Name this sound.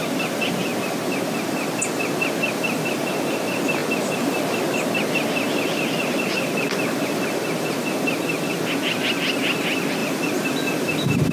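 river ambience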